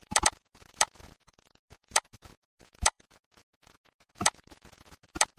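Computer mouse clicking, about seven short, faint, separate clicks at uneven intervals, the first one doubled.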